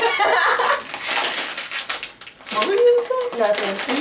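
Women laughing and talking while a plastic snack wrapper crinkles as it is pulled open, the crinkling clearest in the middle.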